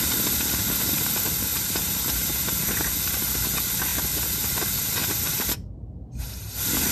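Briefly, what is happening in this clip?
Compressed-air blow gun hissing against a scooter's final drive case: a rapid series of short, sharply cut blasts.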